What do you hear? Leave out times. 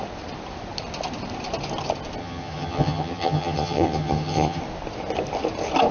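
Filleting a walleye with a knife on a wooden canoe paddle used as a cutting board: scattered soft taps, scrapes and small clicks as the fish and knife are handled.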